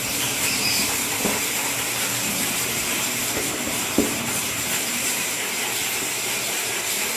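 Steady background hiss, with a few soft knocks from a marker tapping and writing on a whiteboard, the clearest about one and a half and four seconds in.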